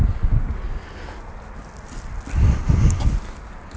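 Footsteps on a flat roof with a low rumble on the microphone, loudest in the first second and again about two and a half seconds in.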